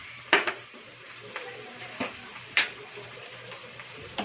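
A spoon clinking against dishes, about five short sharp clinks, the first the loudest, over a faint sizzle of chicken browning in oil in a frying pan.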